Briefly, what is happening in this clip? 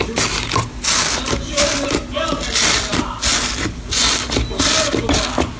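Slime being pressed and squeezed by hand: dense runs of crackles, pops and crunches that stop and start between several short takes.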